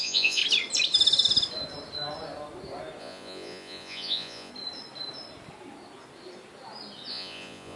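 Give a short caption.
Goldfinch × canary hybrid (a mule) singing.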